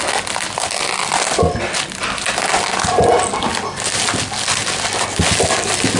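White plastic courier mailer bag crinkling and crackling as it is handled and pulled open by hand, with many small irregular crackles.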